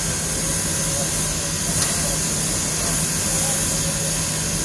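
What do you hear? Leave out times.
Standing Soviet L-class (Л) steam locomotive hissing steadily as steam escapes, over a constant low hum, with a few faint metallic ticks.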